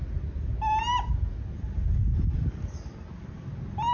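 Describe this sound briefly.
Baby macaque giving short coo calls: three in quick succession.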